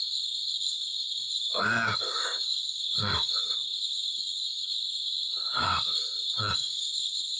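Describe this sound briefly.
Steady, high-pitched insect chorus droning without a break.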